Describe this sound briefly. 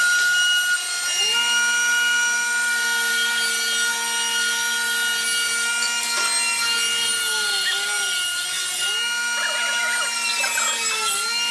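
A machine motor running with a steady whine of several tones at once. Its pitch sags briefly and recovers several times, as a motor does when it takes a load.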